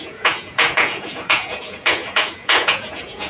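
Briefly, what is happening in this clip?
Chalk writing on a chalkboard.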